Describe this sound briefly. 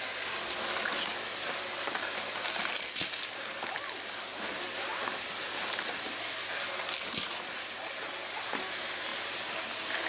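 Stick vacuum running steadily with a rushing airflow noise, sucking small debris off a hardwood floor, the bits crackling and clicking as they rattle up the wand.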